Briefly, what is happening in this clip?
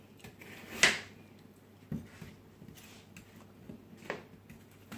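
Chef's knife cutting peeled kohlrabi into pieces on a plastic chopping board: about ten cuts at uneven intervals, each ending in a knock of the blade on the board, four of them louder than the rest.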